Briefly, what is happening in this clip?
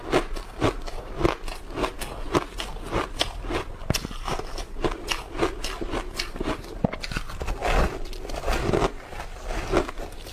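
Slushy ice coated in matcha powder being bitten and chewed, with rapid, closely spaced crunches throughout over a low steady hum.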